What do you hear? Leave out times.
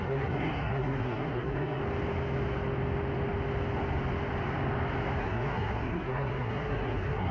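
Amsterdam Metro electric train running.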